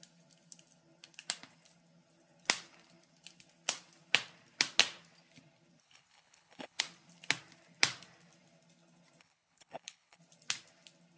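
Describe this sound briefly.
Wood fire crackling in a stove: irregular sharp pops, sometimes a few in quick succession, over a faint steady hum.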